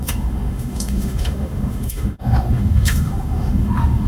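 Close-up wet chewing of soft plantain fufu with black soup, with many short sharp mouth clicks and a brief pause about halfway.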